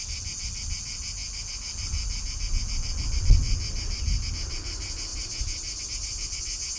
quarry, Marušići, Croatia - void voices - oak grove - high summer
hot afternoon, cicadas, rabbit, high grass, dry leaves, distant thunder
19 July 2013